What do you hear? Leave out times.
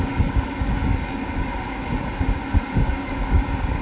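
Launch-pad ambience: low, irregular wind buffeting on the microphone over a steady hum.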